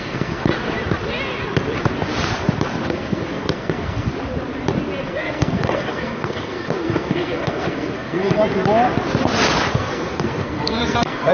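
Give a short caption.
Footballs being kicked and passed by several players on artificial turf: many short, sharp kicks at an irregular pace, over faint voices of children.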